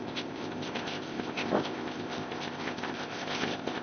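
Team of husky-type sled dogs trotting in harness on a leaf-strewn road: a quick, irregular patter of paws and claws over a steady hiss.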